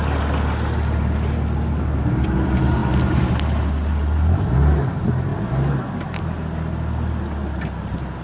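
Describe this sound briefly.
Motorboat engine running steadily under way, a low hum with a hiss of wind and water over it.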